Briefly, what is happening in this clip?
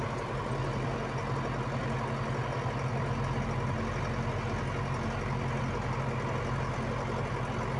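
Engine of a snow-clearing vehicle with a front plough blade, heard from inside the cab, running steadily under load as it drives and clears the snowy road.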